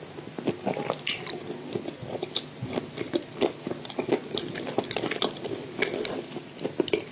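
A person chewing edible clay close to the microphone: many small, irregular crunches and clicks, several a second, fairly quiet.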